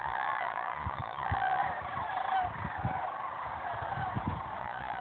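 A flock of sandhill cranes calling in flight overhead, many birds at once in a continuous overlapping chorus. A few soft low thumps sound in the middle.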